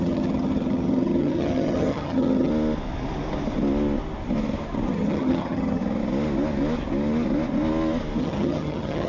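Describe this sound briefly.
Dirt bike engine under way on a dirt trail, its pitch rising and dropping back again and again as the throttle is opened and closed.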